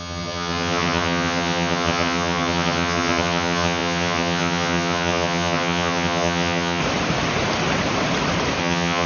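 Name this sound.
water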